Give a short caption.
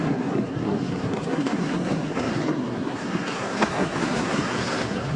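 Steady rushing wash of water and wind, with wind buffeting the microphone, as a high-speed passenger ferry cruises past.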